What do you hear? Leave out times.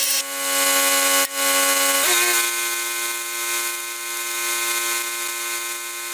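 Stick welding with a 1/8-inch 7018 rod at about 125 amps: a hissing arc over the steady multi-pitched hum of the welding machine.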